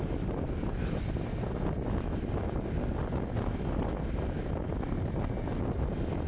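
Steady wind rush on the microphone of a moving motorcycle, with the bike's running and road noise blended in underneath.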